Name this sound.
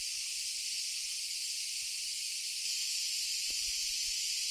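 insects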